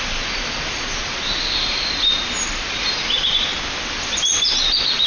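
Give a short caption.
Hot oil sizzling and crackling in a frying pan over a steady electric hum.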